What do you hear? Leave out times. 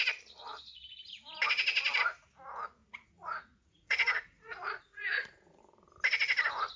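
Several animals calling over and over in a chorus.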